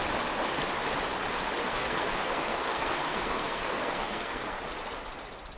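Shallow stream running over rocks, a faint steady rush that fades out about four and a half seconds in. Near the end a fast, high-pitched ticking rattle starts.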